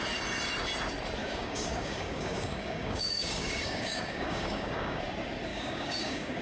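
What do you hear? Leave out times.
Freight train cars rolling past, clattering over the rails with irregular metallic clanks and bouts of high-pitched wheel squeal.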